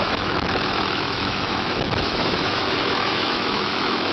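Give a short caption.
Small helicopter hovering close by with a slung load, its rotor and engine running steadily.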